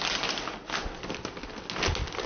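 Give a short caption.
Plastic poly mailer bag crinkling and rustling in fits and starts as it is handled and opened by hand.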